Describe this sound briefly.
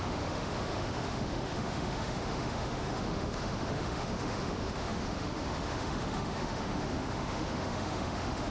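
Motorcycle riding along at a steady speed, its engine running as a low drone under heavy wind rushing over the camera microphone.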